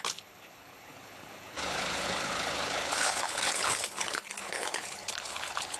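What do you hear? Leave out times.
A car running at idle while its tyre slowly rolls over and crushes plastic objects in a series of separate clips, with spells of cracking and snapping plastic between steadier stretches of engine sound. The objects crushed include plastic toy trucks and plastic cups filled with water beads.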